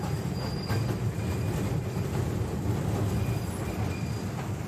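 Miniature toy train running along its track, heard from aboard: a steady low rumble of the wheels and carriage, with a faint high squeal coming and going.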